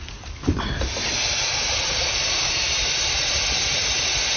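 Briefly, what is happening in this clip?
Aerosol can of silicone spray hissing steadily as it is sprayed onto wood.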